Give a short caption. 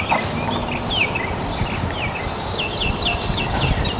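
Outdoor ambience of many birds chirping, with quick repeated high chirps throughout.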